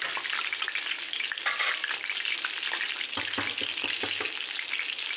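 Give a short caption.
Oil sizzling and crackling in a black iron kadhai as cumin seeds, whole dried red chillies and curry leaves fry for a tadka (baghar). A spoon stirs through it.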